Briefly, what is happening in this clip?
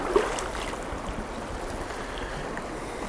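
Steady rush of a shallow mountain river's current.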